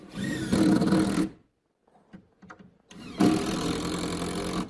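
DeWalt 20V cordless impact driver driving 3-inch deck screws through a 2x4 into plywood, in two runs of a second or so each, the second starting about three seconds in.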